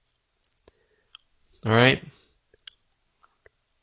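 A handful of faint, short clicks scattered through a quiet pause, with a brief spoken "All right" about two seconds in.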